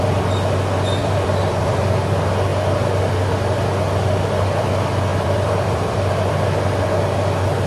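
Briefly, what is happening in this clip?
Steady low machine hum with a hiss, unchanging throughout.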